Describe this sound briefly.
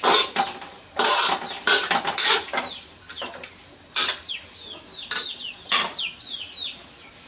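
Kitchen clatter.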